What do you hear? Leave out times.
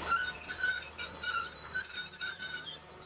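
A Case 9030 crawler excavator running on its Cummins 6T-590 5.9 L six-cylinder turbo diesel while it moves. Its steel track undercarriage squeals with long high-pitched tones and clanks throughout.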